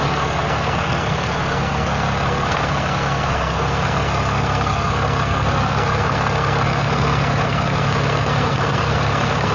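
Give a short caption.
Cummins turbo-diesel pickup engine idling steadily.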